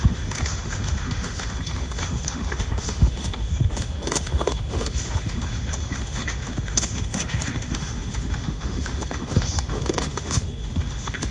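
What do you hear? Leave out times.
Two beaver kits gnawing and chewing chunks of sweet potato: a run of small, irregular crunchy clicks from their teeth, over a low steady rumble.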